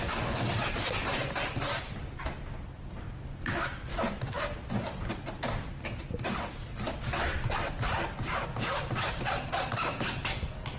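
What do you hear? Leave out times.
A metal spoon scraping and rubbing soft porcelain clay through a wire-mesh sieve in runs of quick repeated strokes, with a few brief pauses. The scraping is the clay being forced through the mesh to sieve out lumps.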